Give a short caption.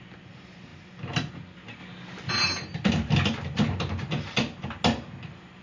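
Irregular metallic clicks and clanks of a hand wrench on the motor's mounting bolts and steel bracket of a washing machine, as the motor is loosened to slacken the drive belt.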